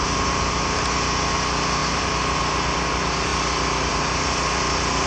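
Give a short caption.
An engine running steadily throughout, with a constant low rumble and a steady whine that holds one pitch.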